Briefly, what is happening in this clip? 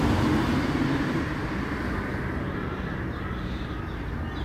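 Outdoor ambience.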